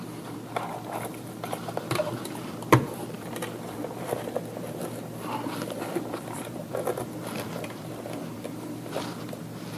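Hands handling an ATX power supply's loose wires, braided cable sleeving and plastic zip ties: a run of small rustles and clicks, with one sharp click about two and a half seconds in.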